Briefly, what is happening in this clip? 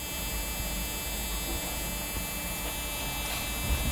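Steady electrical hum and hiss.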